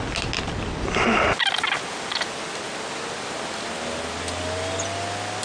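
A few light clicks and knocks in the first two seconds or so, from a DSLR camera being handled on a tripod's pan head. After that, quiet room tone with a faint steady hum.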